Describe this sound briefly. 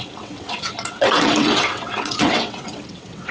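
A metal ladle stirring thick crab curry in a metal pot.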